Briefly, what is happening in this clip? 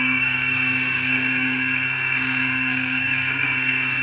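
RC airplane's motor and propeller running at a steady throttle, heard from the camera on board: a loud, even drone holding nearly one pitch, with a high whine over it and only slight dips in pitch now and then.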